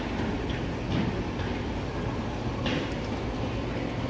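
Steady low rumble of background noise, with a few faint clicks and brief higher sounds over it.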